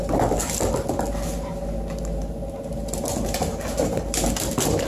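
Paws and claws of a kitten and a pocket beagle skittering on a hardwood floor as they play-fight, a scatter of light taps and scrabbles.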